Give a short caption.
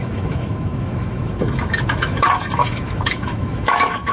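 Lug nuts clinking and scraping against the wheel studs and rim as they are threaded on by hand, in scattered light metal clicks.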